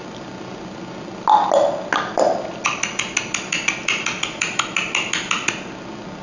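Sharp clicks: four loud ones about one and a half seconds in, then a quicker, even run of about six a second lasting three seconds, stopping about a second before the end.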